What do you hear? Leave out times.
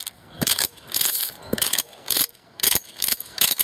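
Remington 870 pump shotgun's action worked back and forth repeatedly, sharp metal clacks of the forend and bolt in a run of quick clusters, as the shells are cycled out to unload it.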